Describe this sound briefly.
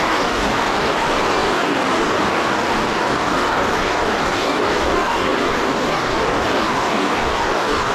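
Underground cave river rushing over and around rocks: a loud, steady sound of flowing water.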